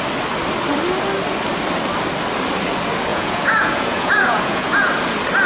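A crow cawing four times in a row, short arched calls about two-thirds of a second apart, over a steady hiss.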